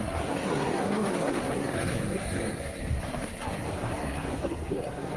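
Sea waves washing against shore rocks, with wind buffeting the microphone. Near the end a single pitched tone rises and then holds steady.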